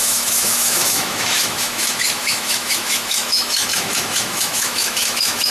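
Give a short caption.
A 1-inch paint brush scrubbing an oil-paint wash over a model steam locomotive, its bristles rasping across the boiler and running-gear details in quick, faint strokes.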